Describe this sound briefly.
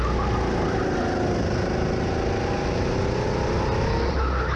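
Go-kart engine heard from onboard, its pitch falling and rising with the throttle through a series of corners, over a steady low rumble of wind on the microphone.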